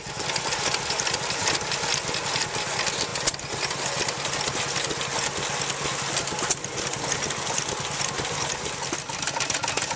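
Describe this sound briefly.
Vintage stationary engines running steadily with a rapid mechanical clatter, driving belt- and shaft-driven water pumps.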